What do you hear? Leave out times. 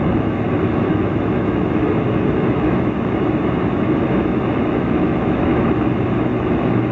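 Steady cabin noise of a Boeing 747 taxiing, heard from inside the passenger cabin. Its four engines run at low taxi power over the rumble of the rolling undercarriage, at an even level throughout with no spool-up.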